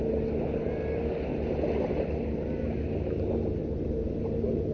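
A motor running steadily: a low, even drone whose pitch does not change.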